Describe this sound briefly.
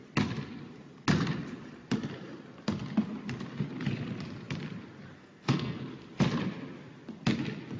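Basketball dribbled on a hardwood gym floor.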